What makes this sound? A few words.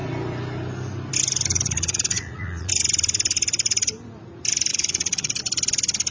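songbird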